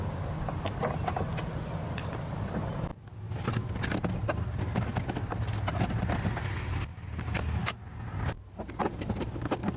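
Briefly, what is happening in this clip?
Hand tools clinking and knocking against metal engine parts while the serpentine belt tensioner is released and parts are refitted: many short sharp clicks over a steady low hum, with abrupt shifts in the background where the footage is cut.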